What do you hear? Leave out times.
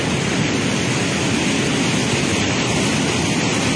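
Fast-flowing floodwater rushing, a steady noise with two abrupt breaks.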